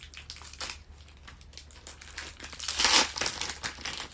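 Foil wrapper of a Magic: The Gathering booster pack crinkling and crackling as it is handled and opened, with a louder burst of crinkling about three seconds in.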